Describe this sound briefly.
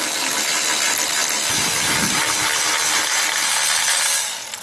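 Milwaukee cordless electric ratchet running continuously, spinning out a dog bone motor mount bolt.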